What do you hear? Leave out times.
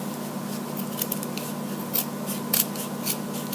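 Westcott scissors snipping, a series of faint, short snips at irregular intervals, trimming excess material from the edge of a white ghost cutout.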